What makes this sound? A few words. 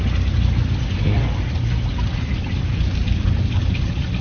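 water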